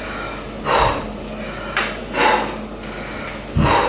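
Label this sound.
breathing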